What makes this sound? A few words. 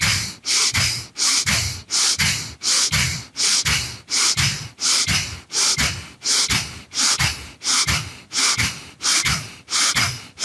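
breathing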